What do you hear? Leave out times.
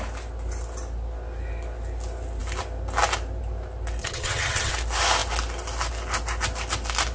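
Kitchen knife cutting through a breaded, fried bread triangle on a wooden cutting board: the crisp crust crunches and crackles in a string of sharp crackles and short rasps, over a steady low hum.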